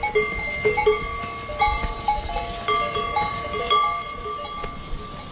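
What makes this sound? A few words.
cowbell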